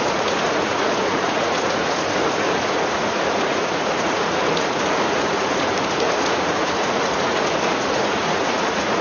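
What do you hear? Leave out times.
Steady, even rain: a dense unbroken hiss with faint scattered drop ticks.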